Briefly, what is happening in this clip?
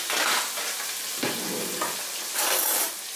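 Onions and bell peppers frying in oil in a pan.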